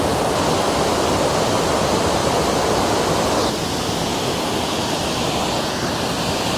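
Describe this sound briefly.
Spruce Brook's waterfall running full after days of rain, water cascading over rock ledges in a steady rush.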